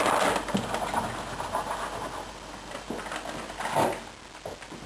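Dry ribbon pasta tipped from a plastic bag into a pot of boiling water: a short rustling patter at the start that fades over the next couple of seconds. A few light knocks follow, the sharpest about four seconds in.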